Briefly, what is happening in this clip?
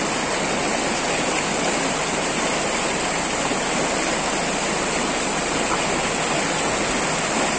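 Steady rushing of a shallow, fast mountain river over stones.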